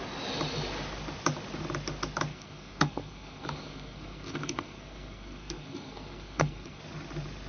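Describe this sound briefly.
Lock pick working the pins of a six-pin Yale euro-profile cylinder under tension: faint, irregular small metallic clicks.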